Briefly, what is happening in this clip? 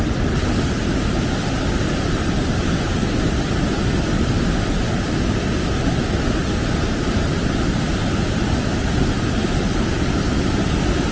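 Waterfall and rapids rushing steadily: an even, deep wash of water noise that holds without a break.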